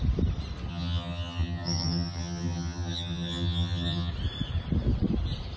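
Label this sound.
birds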